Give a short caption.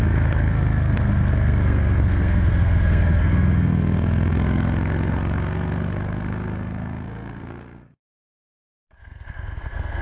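Buell XB9SX V-twin engine heard close to the exhaust.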